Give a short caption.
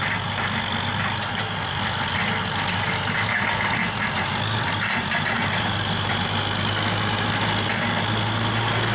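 Kubota tractor diesel engines running steadily while working a ploughed field, with scattered metallic clanks and rattles.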